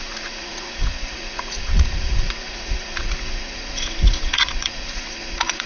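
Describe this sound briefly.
Hands working a vehicle wiring harness: scattered sharp clicks and plastic rustling as zip ties are cut and the harness is pushed down against the firewall.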